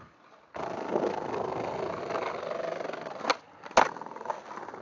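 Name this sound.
skateboard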